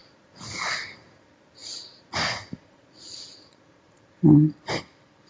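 A person's faint breathing: several short breaths about a second apart, with a brief low vocal sound, like a murmur, about four seconds in.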